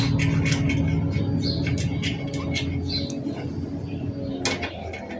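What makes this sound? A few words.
bolt and hex key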